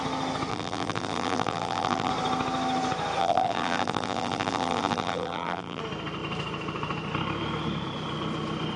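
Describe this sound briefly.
Modified off-road 4x4's engine running while the vehicle sits stuck in a muddy rut.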